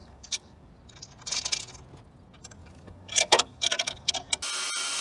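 Light metallic clicks and rattles of an Allen key and bolt being fitted and turned in a steel bracket, in short scattered bursts. Near the end they give way to a steady faint hiss.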